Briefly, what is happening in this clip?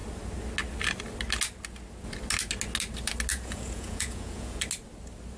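Plastic LEGO Technic parts clicking as pins are snapped into holes and pieces are handled and fitted together: sharp, irregular clicks.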